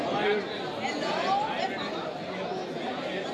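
Crowd chatter: many people talking at once in a packed indoor lobby, voices overlapping into a steady hubbub with no single voice standing out.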